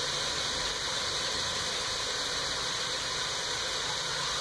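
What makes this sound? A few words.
frying onions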